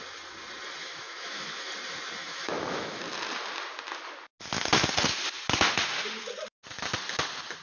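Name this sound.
fireworks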